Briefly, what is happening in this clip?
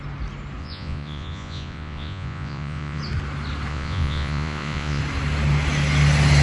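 Cars passing by on a road.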